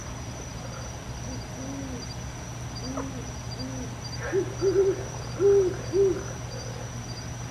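An owl hooting: a few faint, low hoots, then a run of about five louder, slightly higher hoots in quick succession about halfway through. A steady high insect trill runs underneath.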